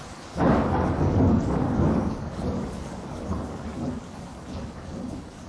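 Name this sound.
thunderstorm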